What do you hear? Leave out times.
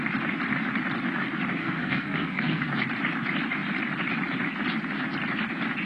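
Audience applauding steadily: a dense patter of many hands clapping.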